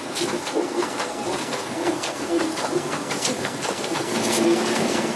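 A MinkMaster 1100 EL electric mink-feeding cart running as it moves along the cages laying out feed, with many sharp clicks and a string of short low tones at about two to three a second. A steady hum comes in about four seconds in.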